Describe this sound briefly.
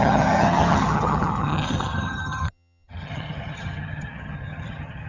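Road traffic passing on the street beside the sidewalk.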